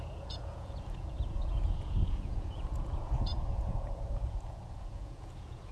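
Wind buffeting the microphone with a steady low rumble, over the soft whir of a baitcasting reel being cranked to retrieve the lure, with two faint clicks.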